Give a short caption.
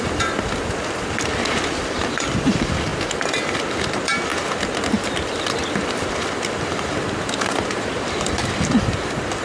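Boiled goose eggs clicking and knocking against one another and the metal wok as they are scooped into a wicker basket.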